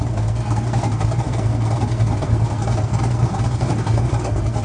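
Supercharged small-block Chevy V8 idling steadily, heard from inside the truck's cab.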